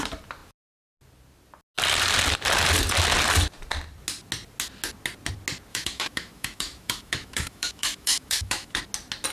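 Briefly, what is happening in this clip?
Plastic packaging crinkling and rustling as the Gunpla kit box is opened.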